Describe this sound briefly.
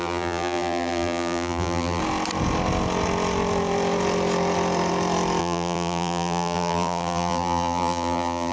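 Radio-controlled model glider-tug plane's engine running in flight.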